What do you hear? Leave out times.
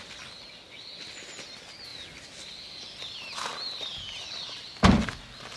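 Small birds chirping and twittering throughout.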